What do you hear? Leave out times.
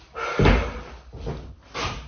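A person exercising on the floor.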